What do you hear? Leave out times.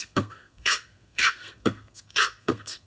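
Solo human beatboxing.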